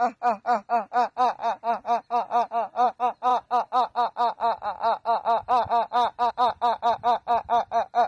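A man's forced, exaggerated laugh: a fast, evenly paced staccato "ha-ha-ha" of about five pulses a second, kept up without a break. It is hard to place, somewhere between laughing, crying and a pigeon calling.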